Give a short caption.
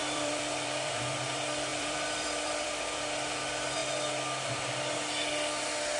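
CNC rotary wood router with its high-speed spindle running and carving a wooden pillar blank on the lathe-style axis: a steady whine and rush.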